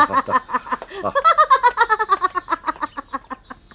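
A person laughing in a long, rapid run of 'ha-ha-ha' that thins out and fades away near the end.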